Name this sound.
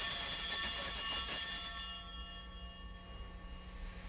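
altar bell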